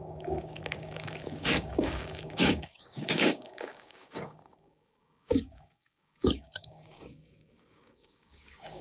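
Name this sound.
slime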